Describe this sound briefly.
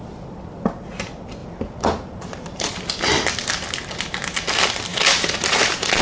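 Foil wrapper of a trading-card pack being crinkled and torn open.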